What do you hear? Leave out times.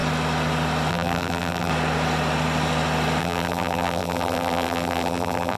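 A farm tractor engine running steadily.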